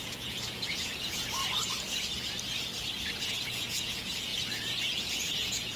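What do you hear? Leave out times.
A flock of budgerigars chattering and chirping continuously, many birds calling over one another.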